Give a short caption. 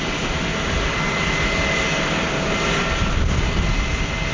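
Airbus A321-231's IAE V2500 turbofan engines running at taxi power as the airliner taxis. A steady rumble with a constant whine over it.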